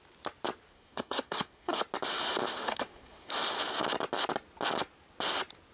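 A hand-held piezo gas-stove lighter is clicked again and again, giving a dozen or so sharp snaps, at the nozzle of a tube carrying acetylene from calcium carbide in water. Two longer hissing bursts come about two seconds in and again about three and a half seconds in, as the gas is being lit.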